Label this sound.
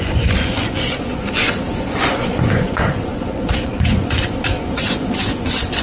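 brush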